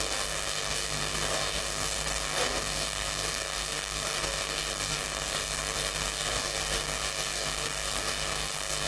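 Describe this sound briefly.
Steady electrical hum and buzz with a dense stack of overtones, unchanging throughout. It is noise from an inverter-powered light picked up on the recording.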